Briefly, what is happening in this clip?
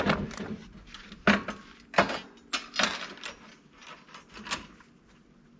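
Irregular knocks and clatter of metal parts and a cordless impact driver being handled and set down on a steel worktable, with the long aluminium rail shifted about.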